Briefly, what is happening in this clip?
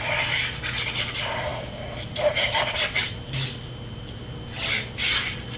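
The tip of a squeeze bottle of liquid craft glue scratching and rubbing across cardstock as lines of glue are drawn, in short irregular strokes.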